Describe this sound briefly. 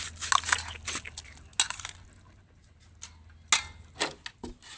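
Irregular clinks, clatters and scrapes of dishes and food containers being handled as dog food is dished out.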